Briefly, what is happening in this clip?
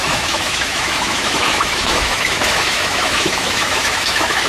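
Steady trickle of running water.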